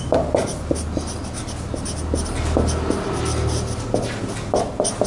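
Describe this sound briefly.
Marker pen writing on a whiteboard: irregular light taps and short strokes of the tip against the board, over a faint low hum.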